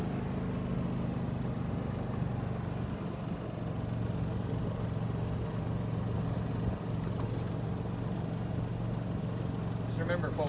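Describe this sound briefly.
A gas Club Car golf cart's small engine running while the cart drives along.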